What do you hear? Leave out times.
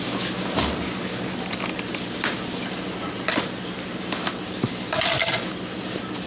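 Glass bug jar knocked about on a hardwood floor by a kitten: a handful of sharp knocks and clinks spaced out.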